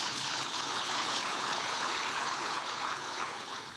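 Audience applauding: a steady wash of clapping that fades away near the end.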